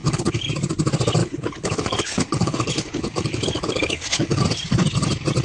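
Scissors cutting through blouse fabric: a quick, irregular run of blade snips and rasps, with one sharper click about two and a half seconds in.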